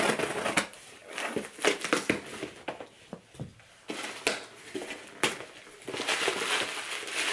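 Cardboard shipping box being pulled open by hand, with the flaps scraping and plastic packing material crinkling in irregular rustles. A couple of sharp snaps come midway, and the crinkling grows denser near the end.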